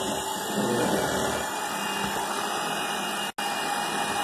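Electric hand mixer running steadily, its beaters working a bowl of white flour dough.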